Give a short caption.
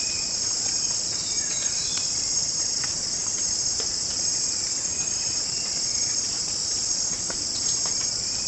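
Steady, high-pitched trilling of insects in a rainforest, pulsing slightly. A few faint thin notes and ticks sound underneath.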